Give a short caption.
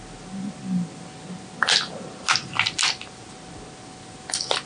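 Sharp plastic clicks from a small round makeup container being twisted and pried open by hand. The clicks come in two groups.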